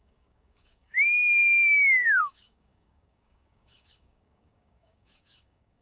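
One loud buzzard-style whistled call, about a second and a half long: a held note that slides steeply down in pitch at the end, like the mewing 'peee-oo' of a common buzzard.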